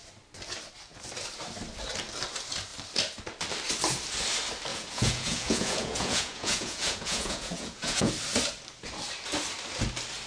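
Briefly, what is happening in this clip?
A cardboard computer-case box being opened: packing tape slit with a blade, flaps pulled back and plastic wrapping crinkling inside. Many sharp knocks and scrapes come from the handling.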